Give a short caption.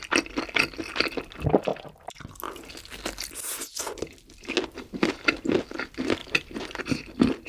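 Close-miked eating sounds of a person biting and chewing sauced chicken, a dense run of crunchy crackles and chewing with a few brief pauses.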